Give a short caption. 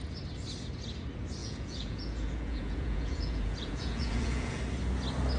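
Small birds chirping in short, repeated calls over a steady low street hum.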